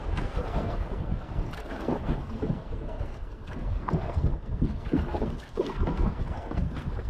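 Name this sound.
kayak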